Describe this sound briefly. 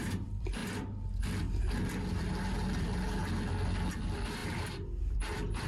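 Cordless Stealth Force impact driver running in several spells with short pauses, driving a bolt up through the toolbox into a Unistrut spring nut.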